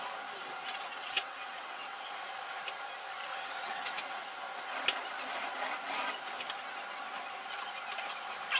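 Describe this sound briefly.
Metro train running between stations.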